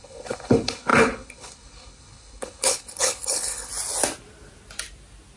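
An iPhone 15 Pro Max box being torn open by hand: a couple of sharp handling knocks about half a second in, the loudest sounds, then the paper pull-tab seal tearing in a rasp of about a second and a half near the middle.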